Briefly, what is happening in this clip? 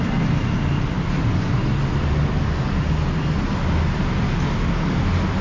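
Steady low rumble of city road traffic heard from an elevated walkway, continuous and unchanging in level.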